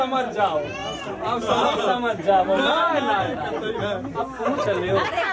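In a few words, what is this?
crowd chatter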